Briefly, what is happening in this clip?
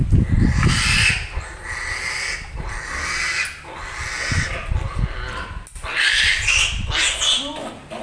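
Newborn piglet squealing again and again while it is held and has its needle teeth clipped.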